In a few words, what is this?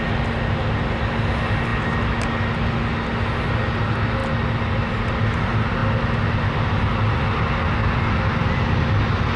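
jet airliner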